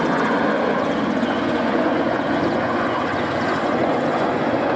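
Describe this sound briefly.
Mil Mi-8 helicopter's twin Klimov turboshaft engines and rotors running as it flies low overhead, a steady turbine whine over heavy rotor noise.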